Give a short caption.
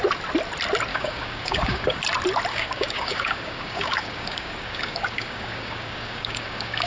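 Water trickling in a shallow stream, with frequent small clicks and pops over a steady low hum.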